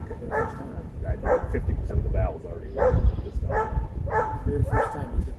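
A dog yipping, about seven short calls in an uneven series.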